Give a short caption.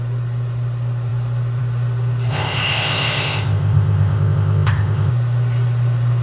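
Stationary power sander running with a steady motor hum, while a metal exhaust canister inlet is pressed against it in short passes.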